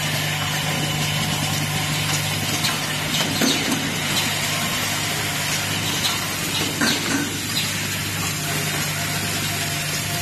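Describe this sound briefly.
Automated assembly machine running, with a steady low hum and hiss.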